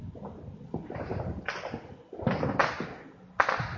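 Fireworks and firecrackers going off around the neighbourhood: a string of sharp bangs, each trailing off in an echo, the loudest near the end.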